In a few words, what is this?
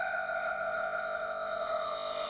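fire siren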